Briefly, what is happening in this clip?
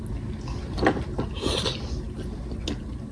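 A person chewing a mouthful of soft fish quietly, with a few faint short clicks and smacks.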